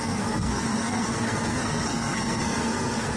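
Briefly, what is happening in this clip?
Fuel tanker truck's diesel engine running as the truck moves slowly past.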